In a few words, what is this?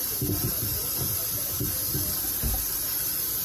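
hiss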